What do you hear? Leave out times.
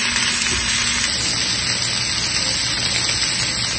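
Slices of canned luncheon meat sizzling as they fry in a nonstick pan.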